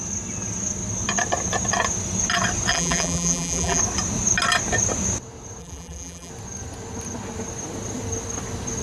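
Crickets trilling steadily in one high, unbroken tone. In the first half there is a run of sharp clicks and knocks. A little past halfway the background noise drops off abruptly, while the trilling goes on.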